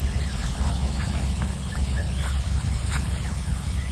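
Outdoor background noise: a steady low rumble with a few faint, short ticks scattered through it.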